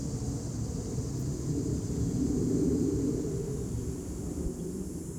Soundscapes > Urban
Airplane and Machine-like Bug
Soundscape of my apartment near the airport--includes a plane and a machine-like whirring bug that I think might be a cicada, but not sure.